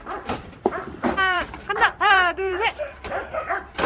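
A dog with its head thrown back giving a run of short, high, yelping howls. Each call falls in pitch, and the loudest come in the middle.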